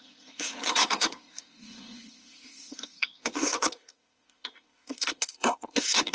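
Makita cordless impact driver driving screws into the wooden seat in three short bursts of rapid hammering: about a second in, midway, and near the end.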